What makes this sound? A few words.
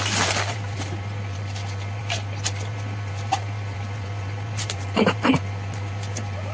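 paper wrapper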